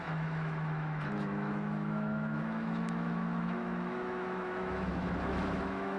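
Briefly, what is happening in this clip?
Touring car's engine running hard at high revs, heard from inside the cabin.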